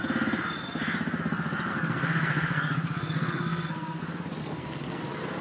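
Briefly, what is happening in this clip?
FPV racing drone's motors and propellers buzzing, the sound swelling and easing again and again as the throttle changes.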